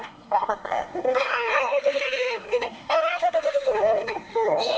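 Young baby letting out a string of long, wavering, high-pitched squeals, about five in a row.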